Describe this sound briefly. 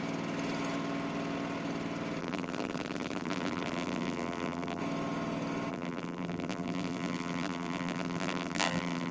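Engine of a small homemade dump truck idling steadily.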